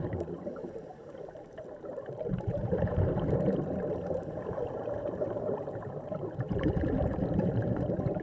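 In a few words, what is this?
scuba bubbles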